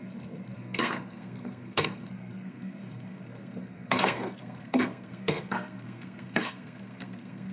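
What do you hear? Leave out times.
A slotted metal spatula stirring sauced vegetables in a white-coated frying pan: irregular clinks and scrapes of metal against the pan, over a steady low hum.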